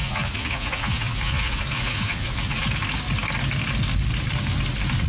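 Whole carp deep-frying in a wok of hot oil: steady sizzling with many small crackling pops of oil. Short low thumps sound underneath, the loudest about four seconds in.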